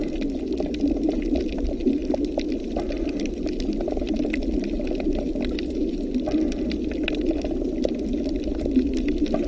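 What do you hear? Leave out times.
Underwater ambience on a coral reef.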